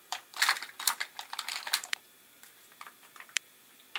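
Ragamuffin cat lapping water from a drinking glass: a quick run of small wet clicks and splashes for the first two seconds, then a few scattered clicks.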